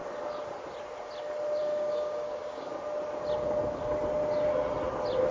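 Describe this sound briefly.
Rhaetian Railway electric train running past, its locomotive giving a steady whine over a low rumble from the wheels.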